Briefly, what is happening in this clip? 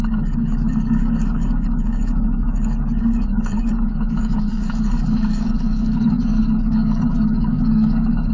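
Yamaha RMAX 1000 side-by-side's parallel-twin engine running steadily at low trail speed, a constant drone with no big revs.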